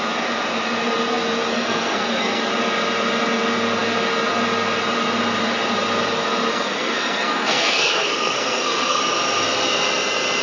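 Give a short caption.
Anayak VH 1800 CNC bed milling machine running under power, a steady multi-tone motor whine.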